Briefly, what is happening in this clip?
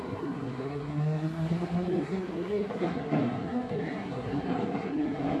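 Metro train of the 'Boeing' type pulling away, heard from inside the car.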